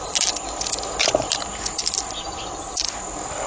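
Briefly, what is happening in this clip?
Pearls clicking against one another and against the mussel shell as hands handle them, mixed with water splashing and dripping as they are rinsed.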